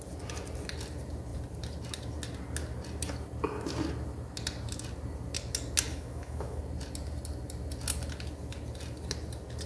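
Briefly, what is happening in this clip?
Small screwdriver driving screws into the plastic cover of an inline cord switch: faint, irregular clicks and scrapes of the tip on the screws and plastic, over a low steady hum.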